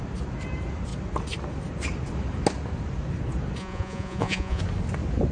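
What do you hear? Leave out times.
Tennis balls struck by rackets in a baseline rally on a hard court.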